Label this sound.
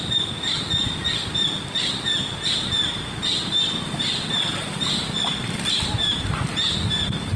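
bird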